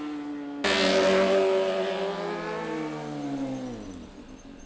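Sport motorcycle engine at high revs going by close. It cuts in loudly about a second in, then its pitch falls steadily as it passes and fades away.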